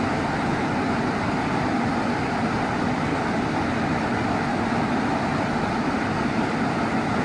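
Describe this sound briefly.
Small waterfall pouring into a rock plunge pool: a steady rushing of falling water.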